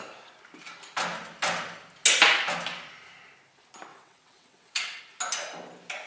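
Irregular knocks and clanks of a heavy sheet-metal cabinet being shifted against a steel hand truck while a strap is worked around it, about seven in all, the loudest a little over two seconds in.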